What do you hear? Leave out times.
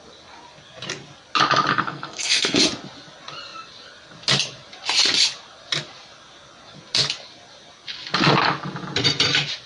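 Irregular clicks, taps and knocks of a soldering iron, a hand tool and a circuit board being handled while a resistor is desoldered from a CRT TV board.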